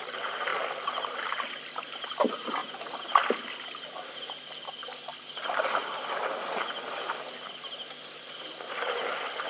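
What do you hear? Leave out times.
Night insects, crickets trilling steadily in a high, evenly pulsing chorus. Scattered short knocks and clicks sound over it.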